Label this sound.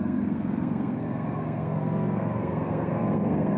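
airplane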